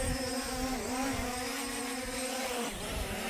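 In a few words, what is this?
drone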